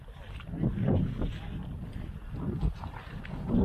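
Footsteps crunching through dry grass and brush, uneven steps with rustling of twigs and clothing as a hunter walks in.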